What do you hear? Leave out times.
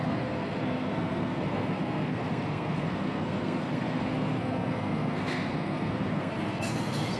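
Diesel engines of two mobile cranes running steadily while they hold a tandem lift, a dense continuous rumble with a faint hum.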